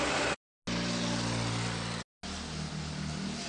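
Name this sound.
vehicle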